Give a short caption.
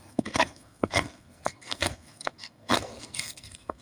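A knife shaving dry wood off the outside of a small hand-held wooden cup.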